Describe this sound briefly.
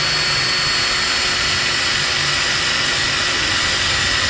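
Cordless drill running under load, boring a hole in the cart's metal tube.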